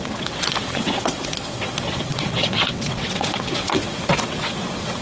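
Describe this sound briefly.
Log campfire crackling over glowing embers.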